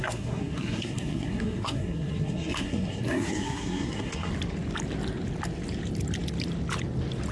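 A hand swishing in the water at the side of a kayak, with small splashes and scattered drips over a steady low rumble of water and wind.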